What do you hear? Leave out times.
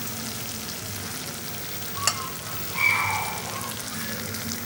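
Malabar spinach and dried-fish curry bubbling and sizzling in a karahi as the last of its water cooks off, growing slowly fainter, with a couple of brief clicks.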